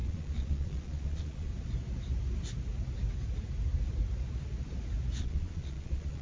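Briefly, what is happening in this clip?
Pen writing by hand on a Hobonichi Cousin planner page: quiet scratching strokes with small light ticks scattered throughout.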